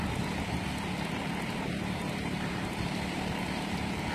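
Small motorbike engine running steadily with a low hum while riding, under rushing wind noise on the microphone.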